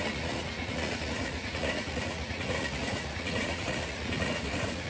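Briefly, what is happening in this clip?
Approaching electric express train.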